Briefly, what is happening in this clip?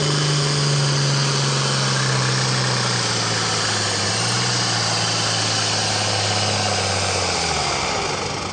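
Turbocharged diesel engine of an International Harvester farm tractor at full throttle, pulling a weight-transfer sled, with a high turbo whistle over it. The engine note falls slowly as the sled's weight builds and the engine lugs down under the load.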